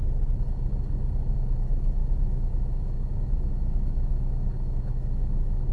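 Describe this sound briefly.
Car engine idling, a steady low rumble heard inside the cabin through a dash cam's built-in microphone.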